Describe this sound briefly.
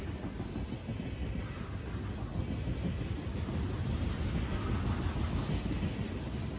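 Hopper and tank cars of a freight train rolling past: a steady rumble of steel wheels on the rails with clickety-clack over the joints, swelling and easing a little as the cars go by.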